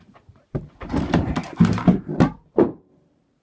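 Handling noise from a camera phone being moved and set down: rustling with several knocks and thumps, starting about half a second in, with two sharp knocks just before the sound stops.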